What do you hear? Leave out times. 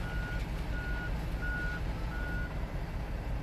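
Heavy diesel machinery running steadily.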